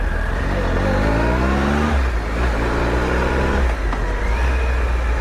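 Triumph Tiger 1200's three-cylinder engine pulling away under throttle. The revs rise, drop at an upshift about two seconds in, rise again, and drop at a second upshift about four seconds in. A strong low rumble runs underneath.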